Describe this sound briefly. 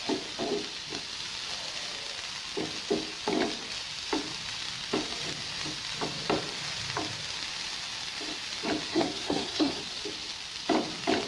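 Chopped onion sizzling steadily in oil in a frying pan, stirred with a wooden spatula that scrapes and taps against the pan in irregular strokes.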